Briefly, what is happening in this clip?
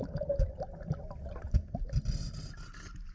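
Underwater sounds of a scuba diver breathing through a regulator.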